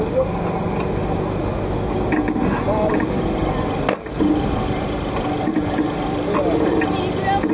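Steady low rumble of a bungee-ball ride setting off, starting suddenly, with a few sharp knocks from the ride and short laughs and voices from the riders strapped into the ball.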